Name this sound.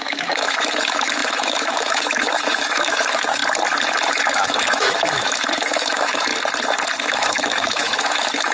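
water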